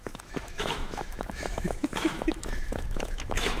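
Footsteps of people setting off at a quick pace, a fast, irregular run of steps, with a short laugh about two seconds in.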